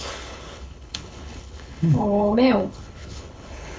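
A person's short wordless vocal sound, about two seconds in, that rises and then falls in pitch. It comes after a soft hiss of breath or rustling and a single click.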